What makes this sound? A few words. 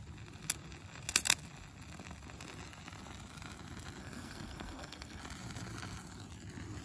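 fire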